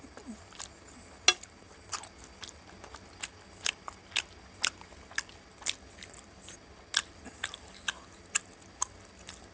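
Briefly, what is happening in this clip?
Close-miked chewing and wet mouth clicks and smacks of a man eating luchi (puffed fried bread) with egg curry. Many short, sharp clicks are scattered throughout.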